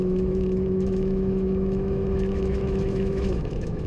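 Rally car's engine heard from inside the cabin, held at high revs with a slowly rising pitch, its note dropping away about three and a half seconds in. A constant low rumble of tyres on the snowy road runs underneath.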